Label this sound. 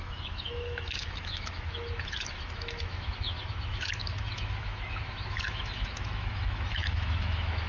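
birds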